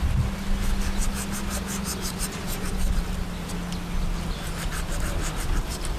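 Kitchen knife slicing through raw shark fillet on a wooden chopping board: a run of short, scratchy cutting strokes at irregular intervals, with the blade tapping the board now and then.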